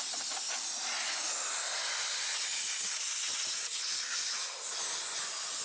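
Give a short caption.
Compressed-air blow gun hissing loudly as its jet blasts dust and debris off an old air-cooled VW Type 4 engine. The hiss drops out abruptly several times.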